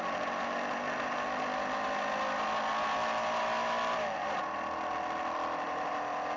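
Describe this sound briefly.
Formula Vee race car's air-cooled Volkswagen flat-four engine at racing speed, heard from the cockpit.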